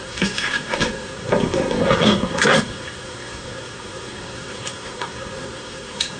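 Plastic accessories and cardboard packaging being handled: a run of clicks and rustles as a charger plug is set down and an earphone case is lifted from its tray, with two louder knocks about two and two and a half seconds in, then a few faint ticks.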